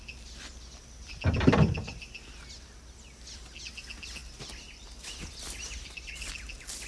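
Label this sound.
birds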